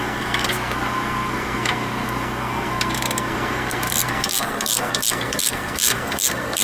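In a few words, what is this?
ratchet wrench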